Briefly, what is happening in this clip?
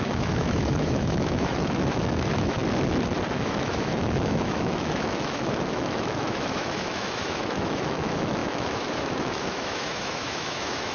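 Helicopter flying with its doors off: steady, loud engine and rotor noise mixed with rushing wind through the open doorway.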